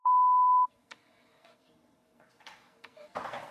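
Edited-in censor bleep: one loud, steady beep about two-thirds of a second long, cut in sharply after a moment of dead silence. It is followed by a few faint clicks.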